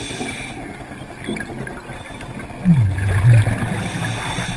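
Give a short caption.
Scuba regulator breathing underwater.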